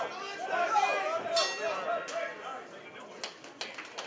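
Spectators shouting at a kickboxing bout, then a single ring bell strike about one and a half seconds in, marking the end of the round. Scattered claps start near the end.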